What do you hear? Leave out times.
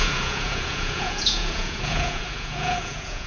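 Go-kart engines running hard on a lap, their pitch rising and falling again and again as the kart slows for corners and accelerates out, with other karts running close by.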